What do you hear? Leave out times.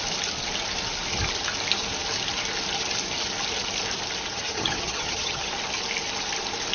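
Water from a small tiered garden waterfall splashing and trickling over its stone ledges into the basin, a steady rush of falling water.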